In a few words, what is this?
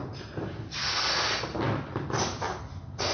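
balloon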